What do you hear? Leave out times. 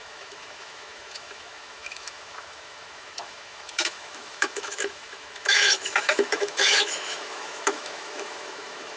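Clicks and taps from handling the stone-holder arms of a KMFS Rival knife sharpening jig and turning the adjuster on its threaded rod.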